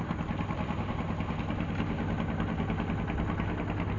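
An engine idling steadily with a fast, even chugging beat, about ten beats a second.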